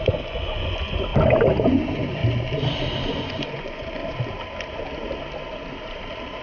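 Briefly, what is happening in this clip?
Scuba dive heard through the camera's waterproof housing.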